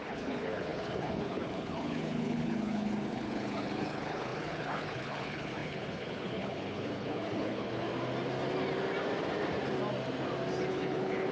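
Open-air tour tram rolling along: a steady drone of its drive and tyres, with indistinct voices of passengers underneath.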